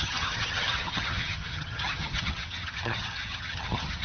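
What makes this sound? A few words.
fish splash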